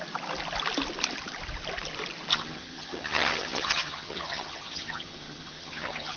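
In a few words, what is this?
creek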